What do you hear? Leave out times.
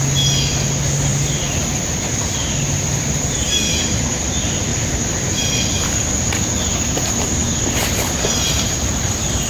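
Outdoor ambience.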